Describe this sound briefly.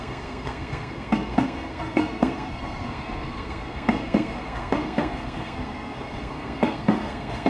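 JR Freight container train's loaded container wagons rolling past, wheels clacking over the rail joints in a repeating rhythm of click clusters over a continuous rumble.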